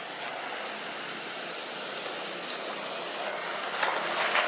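Steady outdoor background rushing noise, swelling briefly about four seconds in, with a couple of faint clicks near the start.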